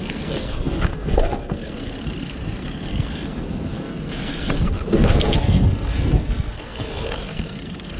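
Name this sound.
bicycle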